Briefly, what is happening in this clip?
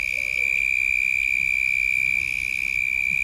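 Continuous high-pitched insect trill, one shrill tone that hardly wavers.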